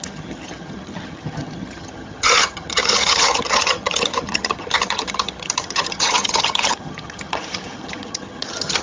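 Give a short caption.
Disposable plastic piping bag crinkling as it is handled and filled with batter, in two long spells of crackling with a few sharp clicks among them.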